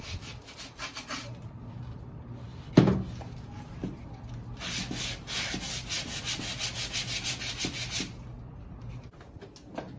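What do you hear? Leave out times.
Hand sanding of a painted cabinet door with a sanding sponge.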